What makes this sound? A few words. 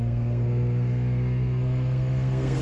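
car exhaust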